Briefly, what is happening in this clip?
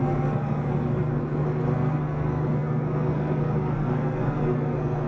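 Mitsubishi Fuso Aero Star (PDG-AA273KAN) city bus under way, its diesel engine and drivetrain heard from inside the bus. The engine note holds steady for more than half the time.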